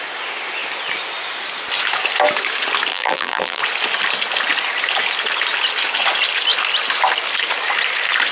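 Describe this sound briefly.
Rural outdoor ambience.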